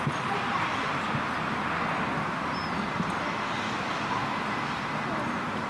Courtenay Park, Newton Abbot, Devon, UK - World Listening Day 2014
Evening sounds in Courtenay Park, Newton Abbot Devon. Traffic, children playing, dogs running after balls, swifts, herring gulls, bees, voices ...